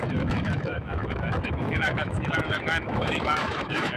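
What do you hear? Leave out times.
Wind buffeting the microphone of a moving motorcycle, with the engine running underneath.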